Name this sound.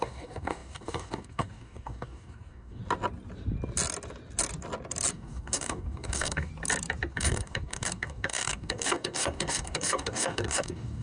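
ratchet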